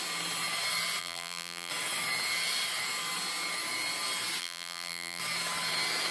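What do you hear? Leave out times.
DeWalt DW849 rotary buffer/polisher running steadily, its pad working over car paint: a continuous whir with faint steady whine tones. By the owner's account this buffer has a bearing noise.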